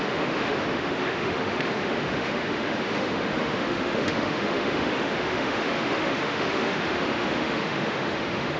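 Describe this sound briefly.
Steady, even outdoor rushing noise, like wind or distant running water, with no distinct events.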